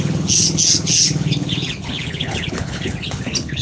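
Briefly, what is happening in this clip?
Birds chirping with many short calls.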